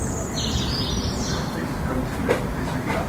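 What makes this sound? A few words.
bird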